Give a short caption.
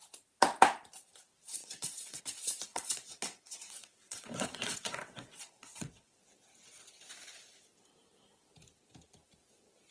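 A deck of oracle cards being shuffled by hand.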